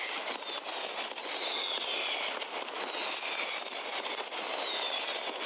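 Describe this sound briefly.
Mascletà firecrackers going off in a dense, continuous barrage of bangs, with many whistling fireworks shrieking over it, each whistle falling in pitch.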